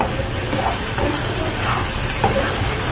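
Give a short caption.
Pasta with shrimp and vegetables sizzling in a frying pan, a faint steady hiss.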